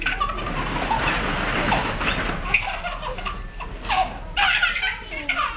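A nine-month-old baby laughing with short, high squeals that fall in pitch, coming more often in the second half.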